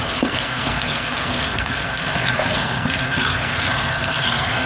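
Kitchen tap running steadily into a plastic colander of cut cucumber chunks in a stainless steel sink, the water splashing over the pieces as they are rinsed by hand to wash off the salt.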